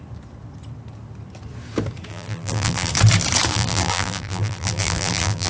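Baseball card pack wrapper being torn open and crinkled, starting about one and a half seconds in and going on for about four seconds as a loud, irregular crackle.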